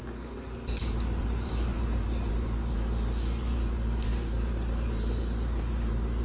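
A steady low rumble comes on about a second in and holds, with a few light clicks of a hex key and 3D-printed plastic parts being handled as a screw is turned.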